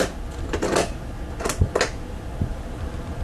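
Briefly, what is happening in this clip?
Sharp plastic clicks and clacks of a cassette tape being handled and loaded into a Crosley CT200 cassette player's deck.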